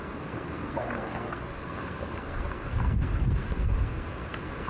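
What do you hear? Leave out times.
Water sloshing and splashing as a fishing net is hauled through shallow water.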